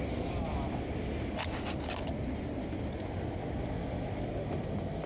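Steady low rumble of background street traffic, with two brief clicks about one and a half seconds in.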